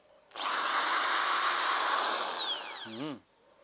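Reaim 500 W corded hammer drill run free with no load: the trigger is pulled about half a second in, the motor spins up with a short rising whine, runs for about two seconds, then the trigger is released and it winds down with a falling whine near the three-second mark.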